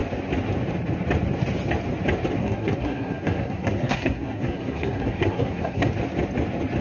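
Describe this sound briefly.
A small wooden fishing boat's engine running steadily. Frequent sharp clinks ride over it as a trawl rope fitted with metal rings is hauled aboard and piled on the deck.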